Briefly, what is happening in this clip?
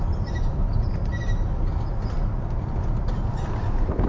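A full-size truck being driven on a paved road, heard from inside the cab: steady engine hum and tyre noise.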